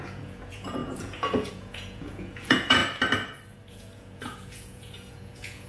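Clinks and clatter of tableware as food is picked from glass baking dishes and plates by hand, in scattered knocks with short ringing. The loudest burst of clinks comes about two and a half seconds in.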